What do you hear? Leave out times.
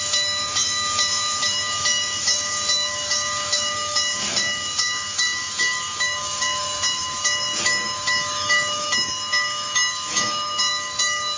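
Southern Pacific 4449, a GS-4 4-8-4 steam locomotive, starting away: its bell rings in an even rhythm for the first two-thirds, over steam hissing from the cylinder cocks and slow exhaust beats.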